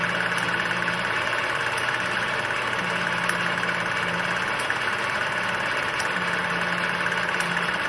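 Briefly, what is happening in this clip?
16 mm film projector running: a steady mechanical hum and hiss.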